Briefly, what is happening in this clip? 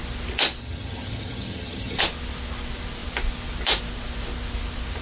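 Wooden counting-stacker pieces being dropped one at a time onto their wooden dowels, each landing with a sharp wooden click.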